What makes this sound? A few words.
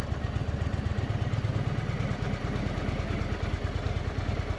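motorcycle engine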